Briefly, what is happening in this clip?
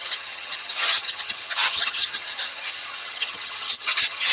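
Scattered small clicks, taps and rubbing of hands and metal parts as components are fitted onto a Bosch P7100 inline diesel injection pump on a steel workbench.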